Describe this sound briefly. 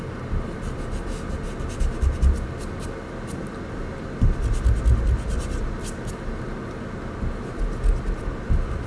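Charcoal scratching and rubbing across paper taped to a wall in quick drawing strokes.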